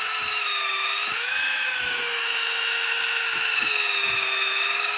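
Daiwa electric deep-drop reel's motor winding in line under the load of a bent rod: a steady whine that rises slightly in pitch about one and a half seconds in, then settles.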